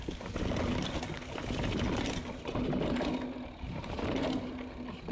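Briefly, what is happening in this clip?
Trek Fuel EX 5 29er mountain bike riding down stone steps and a cobbled path, its tyres and frame rattling and knocking over each step in loud, uneven surges.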